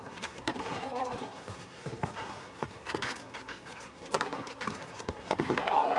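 Tennis rally on a clay court: the ball struck back and forth by the rackets, a sharp pop about once a second, with a brief voice sound between the strikes.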